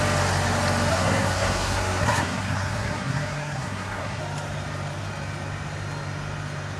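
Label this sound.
tractor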